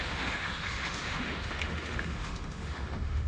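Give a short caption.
Steady wind noise on the microphone over soft water sounds around a kayak.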